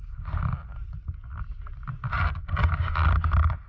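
Snowmobile running under way, with wind buffeting the microphone in uneven surges.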